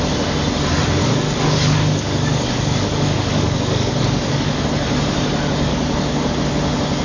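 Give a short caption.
High-pressure washer running: a steady pump drone under the hiss of the water jet spraying onto a scooter's bodywork and the wet floor.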